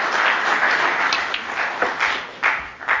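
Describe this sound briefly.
Audience applauding a pot at the snooker table. The clapping swells at once.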